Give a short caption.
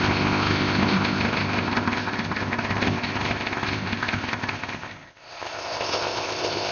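Sonalika DI 750 tractor's diesel engine running steadily under way, heard close up from the driver's seat.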